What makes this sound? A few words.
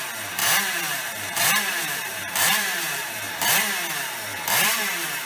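motorcycle engine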